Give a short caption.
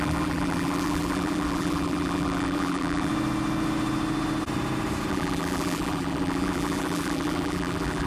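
Engine of a small passenger boat running steadily underway, heard on board as a constant loud hum with a steady tone.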